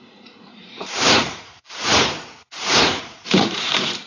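Three whooshes, each swelling and fading, about a second apart. Then a few sharp knocks near the end as a plastic jar and a bag of ice cream bars are set down on a table.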